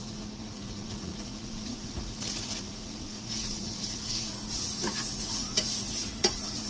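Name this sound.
frying pork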